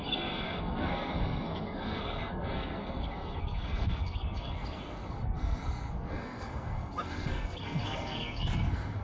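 A songbird singing a short phrase of quick repeated high notes, several times over, over a steady low rumbling background noise.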